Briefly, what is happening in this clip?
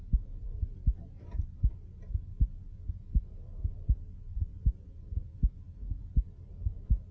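A human heartbeat picked up through the air by a studio microphone about half a foot from the chest: a steady, even rhythm of dull low thumps over a faint low hum.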